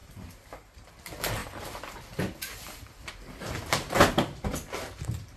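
Footsteps and scuffs through debris with a few irregular knocks and clatters, the loudest about four seconds in.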